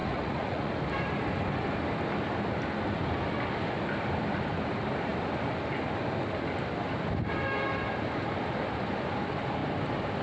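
Jacuzzi pump running with water circulating: a loud, steady rushing noise, with a brief click about seven seconds in.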